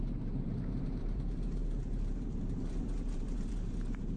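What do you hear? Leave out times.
Motor vehicle engine running loud and steady.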